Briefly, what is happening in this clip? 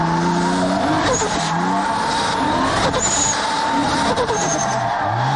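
Drift car's engine revving hard during a drift run, its pitch climbing in repeated sweeps and dropping sharply each time, with tyres skidding and squealing.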